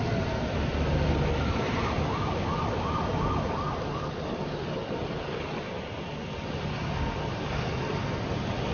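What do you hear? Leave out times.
Wind buffeting the microphone over the rush of water along a sailing yacht's hull, a steady noisy wash.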